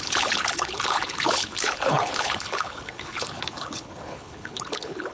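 Water splashing in a shallow creek as a hooked fish thrashes at the surface. The splashing is dense for the first two to three seconds, then thins to scattered small splashes and drips.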